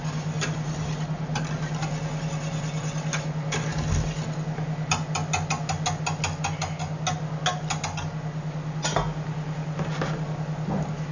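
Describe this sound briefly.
Wire whisk stirring thick white sauce in a stainless steel saucepan, its wires ticking against the side of the pan.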